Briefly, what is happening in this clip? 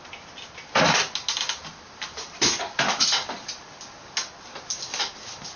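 Scattered sharp clicks and clatters of small tools being handled: a plastic screwdriver bit case picked up and its metal bits rattling, about a dozen irregular knocks with short quiet gaps between.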